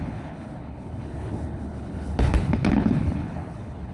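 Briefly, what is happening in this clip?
Aerial firework shells bursting at a distance.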